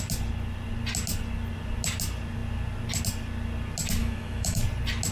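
Computer mouse button clicked about seven times, roughly once a second, each click a quick double tick of press and release, over a faint steady low hum.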